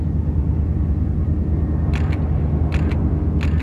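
Diesel freight locomotives rumbling steadily as an aggregate train rolls past. From about halfway, wheels click over rail joints in pairs, a little more than one pair a second.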